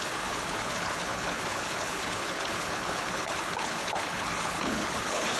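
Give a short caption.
Onions and ginger-garlic paste frying in oil in a pot, a steady sizzle.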